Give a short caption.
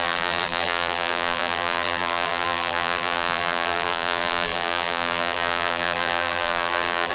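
Steady, even background din of a crowded shopping-mall hall, with no distinct events.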